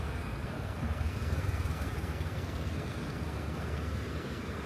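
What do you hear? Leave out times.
City road traffic.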